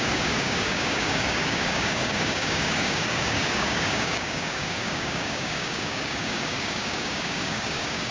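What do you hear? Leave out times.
Waterfall and cascading stream rushing: a steady, dense noise of falling water, its level stepping abruptly up or down a few times.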